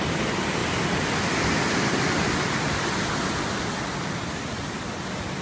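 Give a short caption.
Pacific Ocean surf breaking and washing up onto a sandy beach: a continuous rush of water that slowly swells and eases as successive waves come in.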